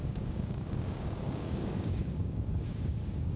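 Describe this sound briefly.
Motorboat running at speed over calm water: steady engine drone, hull and wake rushing, and wind buffeting the microphone.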